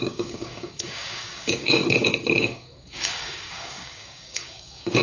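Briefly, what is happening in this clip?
Crisp sugar snacks being snapped into pieces by hand and dropped onto a ceramic plate.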